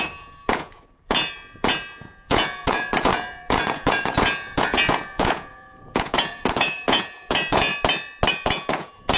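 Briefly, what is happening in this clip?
Rapid handgun fire at steel plate targets.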